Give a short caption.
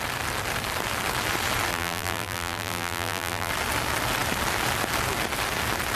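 Steady rain falling on the trees and surroundings, an even hiss with no bird calls standing out.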